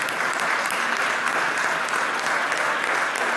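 Applause from a crowd, many people clapping steadily.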